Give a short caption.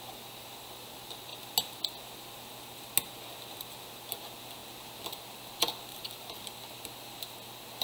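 Irregular light clicks and taps of an opened power bank's plastic casing and battery being handled, over a steady low hum and hiss.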